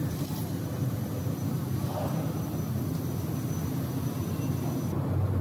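12 kW fiber laser cutting machine cutting thick steel plate: a steady rushing hiss over a low hum. Near the end the high hiss drops away and the hum goes on.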